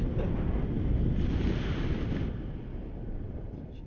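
Wind from a paraglider's flight buffeting a camera microphone: a loud, low wind rumble. A hissier gust comes in the middle and eases off over the last second and a half.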